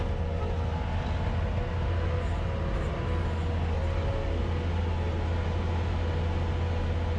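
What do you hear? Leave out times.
Bobcat S250 skid-steer loader's diesel engine running steadily, heard from inside the cab.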